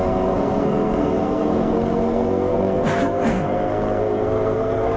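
Sport motorcycle engine heard from on board, running at high revs with its pitch rising slowly as the bike accelerates, over a low rumble of wind on the microphone. About three seconds in come two short rasping bursts.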